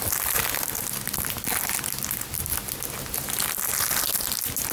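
Packaging of a pack of tanzaku paper strips crinkling as it is handled. Faint, irregular rustles and small clicks come and go, with a lull around the middle.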